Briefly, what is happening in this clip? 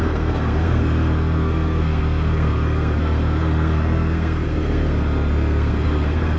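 Quad (ATV) engine running at a steady, moderate pace while riding, with an even drone that does not rise or fall.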